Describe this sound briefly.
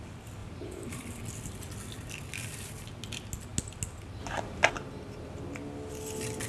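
Small plastic containers being handled and opened, with a few sharp clicks and scratchy rattling in between.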